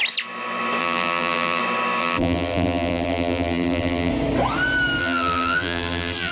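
Angle grinder with a thin cut-off wheel cutting steel: a high whine that wavers and dips in pitch as the wheel bites into the metal and eases off, with steadier stretches in between.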